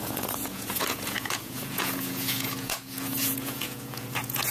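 Plastic DVD case being handled: a few scattered clicks and one sharp snap about three seconds in.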